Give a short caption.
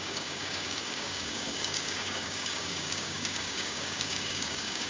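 Whole mango roasting directly over a gas burner flame.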